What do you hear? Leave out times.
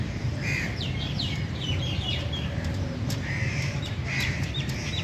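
Crows cawing several times, with quicker high chirps of other birds in between, over a steady low hum.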